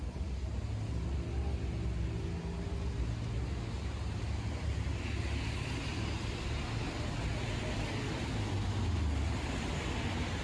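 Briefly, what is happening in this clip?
City road traffic on a wet street: the hum of passing car engines over the steady hiss of tyres on wet pavement.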